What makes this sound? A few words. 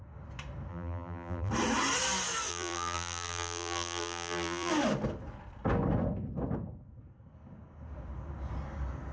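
power tool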